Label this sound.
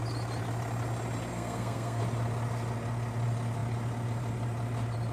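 garbage truck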